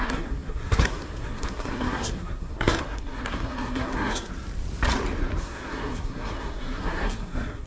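Santa Cruz Megatower mountain bike riding down a dirt jump trail: steady rolling rumble and rattle from the tyres and frame, broken by four sharp thumps spread across the run.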